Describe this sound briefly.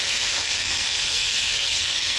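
Eggplant frying in hot cooking oil: a steady, loud sizzle.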